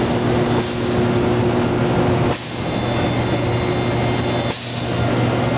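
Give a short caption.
Belt-driven piston air compressor and a Tornado 60.70 pneumatic airless paint pump running together: a loud, steady hiss with a low hum.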